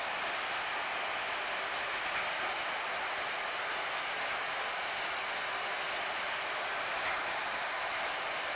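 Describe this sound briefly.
Sugarcane harvester running: a loud, steady, even mechanical noise with no pauses or changes.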